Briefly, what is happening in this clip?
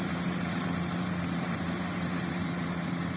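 Kartar Hurricane combine harvester running steadily at a constant pitch as it cuts urad beans. Its engine and threshing noise slowly fade as the machine drives away.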